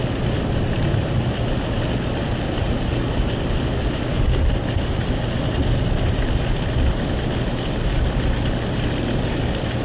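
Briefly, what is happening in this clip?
Steady outdoor noise of wind buffeting the microphone, with irregular low rumbling swells and a faint steady hiss above it.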